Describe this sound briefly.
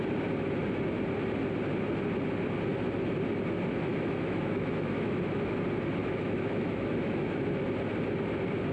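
Diamond DA40 single-engine piston aircraft in cruise, its engine and propeller droning steadily in the cockpit with an even low hum and no change in pitch or level.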